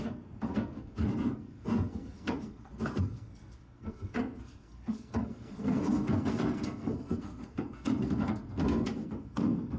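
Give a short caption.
Kitchen clatter.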